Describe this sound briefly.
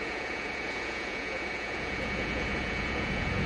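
A truck's diesel engine running nearby.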